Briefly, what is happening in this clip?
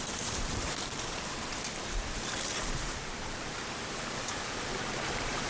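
Waterfall rushing: a loud, steady wash of falling water.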